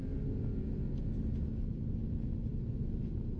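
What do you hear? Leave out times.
Airbus A330-200's two Rolls-Royce Trent 772B engines at take-off thrust, heard from inside the cabin during the take-off roll: a loud, steady, deep rumble with a few faint knocks.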